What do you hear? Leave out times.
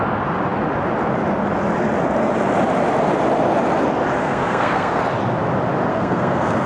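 Union Pacific rotary snow plow train at work clearing deep snow: a steady rumbling rush, with brief hissing swells now and then.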